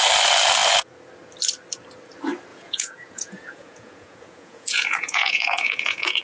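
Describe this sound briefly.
Ice and mango pieces clattering into a plastic chopper bowl in two quick bursts.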